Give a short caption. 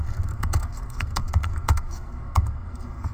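Typing on a computer keyboard: an irregular run of key clicks as a line of code is entered, a few harder strokes standing out.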